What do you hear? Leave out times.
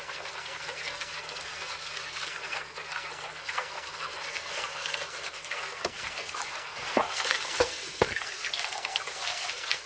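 Water trickling steadily.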